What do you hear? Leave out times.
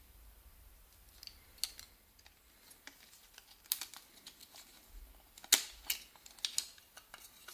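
Scattered sharp plastic clicks and snaps from handling a wristwatch and its clear plastic display holder.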